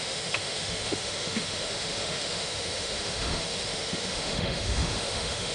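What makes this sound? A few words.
vacuum cleaner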